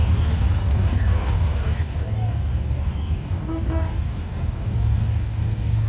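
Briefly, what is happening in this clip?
A vehicle engine running steadily, a low rumble throughout.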